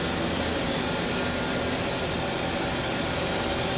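Haas VM3 vertical machining center running: a steady mechanical hum with several steady tones, without a break.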